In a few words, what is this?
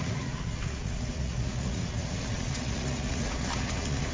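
car engine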